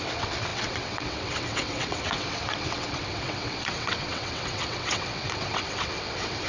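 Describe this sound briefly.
Steel blade of a Farson hatchet shaving thin curls off a wooden stick to make a feather stick.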